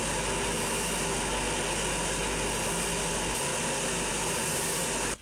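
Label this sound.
wire wheel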